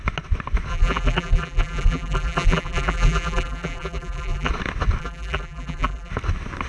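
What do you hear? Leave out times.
A dog running on desert gravel, heard through a camera strapped to it: quick paw falls crunching on stones, with low thumps from the bouncing mount and wind buffeting.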